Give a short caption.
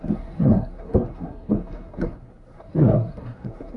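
Vacuflush marine toilet being wrestled loose and lifted off its mount: a dozen or so irregular knocks and clunks against the fiberglass floor.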